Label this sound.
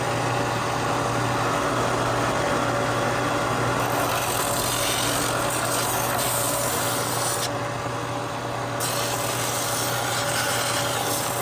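belt sander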